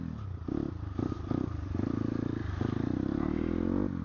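Crossfire RM250 dirt bike engine, heard from the rider's seat, revving in short blips as the bike pulls away, then climbing steadily in pitch until a brief drop at a gear change near the end.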